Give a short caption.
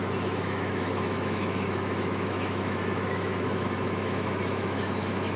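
Case IH 1455 XL tractor's six-cylinder diesel engine running steadily under load while pulling a four-furrow plough, a constant low drone.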